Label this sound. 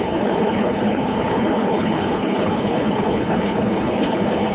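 jet engine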